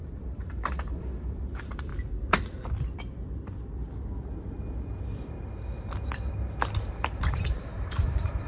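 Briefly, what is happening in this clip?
Footsteps crunching and scraping over broken tiles and concrete rubble, with irregular sharp cracks.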